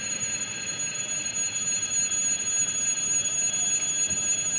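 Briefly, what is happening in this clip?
ED4M electric train pulling away into the distance: a steady rumble of wheels on the rails.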